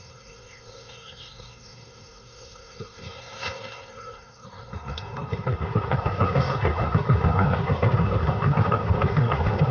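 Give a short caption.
A steady high-pitched whine over a quiet outdoor background.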